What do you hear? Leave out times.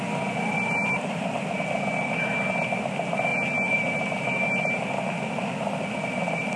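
Steady rushing noise after an explosion.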